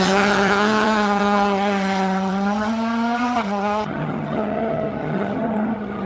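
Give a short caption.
Rally car engines at high revs. First a Ford Fiesta WRC's turbocharged 1.6-litre four-cylinder holds a high, steady note through a bend.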